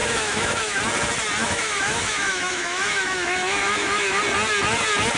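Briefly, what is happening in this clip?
Honda CBR600F4i inline-four engine revved hard through an aftermarket slip-on muffler.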